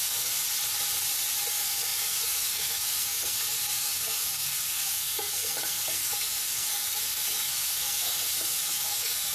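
Chicken, onion and tomato sizzling in a hot frying pan: a steady frying hiss, with light scrapes of a wooden spatula stirring them.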